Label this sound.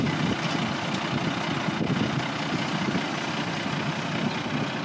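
truck engine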